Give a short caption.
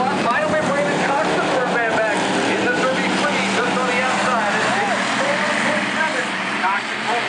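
A pack of hobby stock race cars running laps on a dirt oval, their engines sounding together in a loud, continuous drone, with voices mixed in.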